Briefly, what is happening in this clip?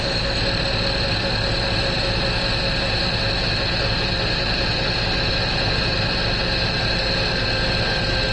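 RF-31 mill/drill's motor and gear head running steadily, with a steady whine.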